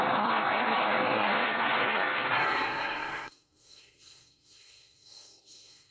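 Crowd laughing and cheering that cuts off abruptly about three and a half seconds in, then faint, rhythmic rubbing strokes, about two a second, of wet coffee grounds being scrubbed back and forth on the skin of an arm.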